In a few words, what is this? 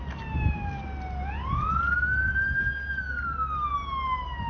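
siren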